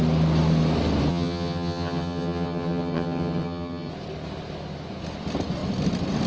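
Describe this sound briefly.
Piper PA-28's single piston engine and propeller heard inside the cabin while the aircraft is on the ground.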